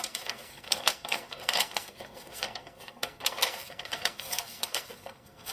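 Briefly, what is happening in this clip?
Stiff kraft paper being folded by hand: rustling and crinkling with many crisp clicks as flaps are lifted and creases pressed.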